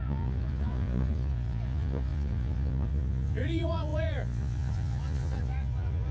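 A steady low engine drone with a fine, even flutter, and a voice calling out briefly about halfway through.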